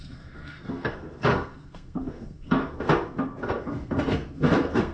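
Knocks and clunks on a stainless-steel sink as a basket strainer is pressed and turned into its drain opening in plumber's putty: one sharp knock about one and a half seconds in, then a quick irregular run of lighter knocks.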